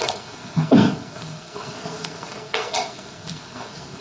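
A few short clicks and taps of small plastic medical equipment being handled on a table, the clearest about one and three seconds in.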